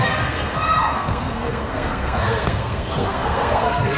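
Dodgeballs bouncing and thudding on a gym floor, mixed with players' shouts and chatter.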